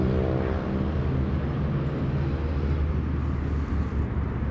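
A steady, low engine hum at a constant speed, with no revving.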